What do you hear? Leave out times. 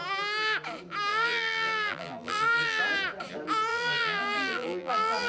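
A 17-day-old baby crying hard as its clubfeet are handled and taped.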